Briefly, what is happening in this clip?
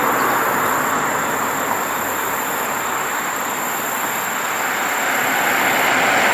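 Outdoor ambience.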